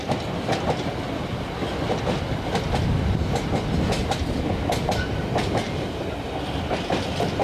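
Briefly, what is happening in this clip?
Container freight train's wagons running past close by: a continuous rumble and rattle, with wheels clicking steadily over the rail joints.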